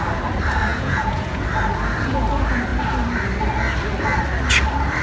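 Short animal calls repeating steadily, about twice a second, with one sharp click near the end.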